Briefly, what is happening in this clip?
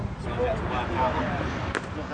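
Voices of cricketers talking and calling across an open field, heard faint and at a distance.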